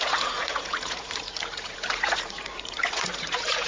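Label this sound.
water splashing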